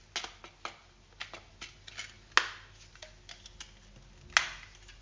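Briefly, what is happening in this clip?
Hard plastic parts of an indoor TV antenna and its stand being handled and fitted together: scattered light clicks and taps, with two sharper clacks.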